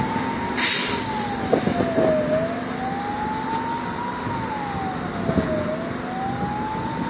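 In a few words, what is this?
siren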